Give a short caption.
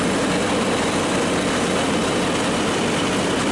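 John Deere L108 riding mower's 18.5 hp OHV engine started on the key.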